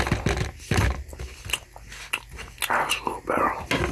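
Close-miked chewing with wet lip smacks and mouth clicks, irregular, the sharpest smack about a second in and another just before the end.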